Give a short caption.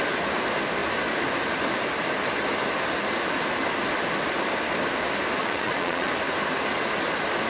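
A small waterfall pouring over a rock ledge and splashing onto the stones of a stone-lined channel. It makes a steady, unchanging water noise.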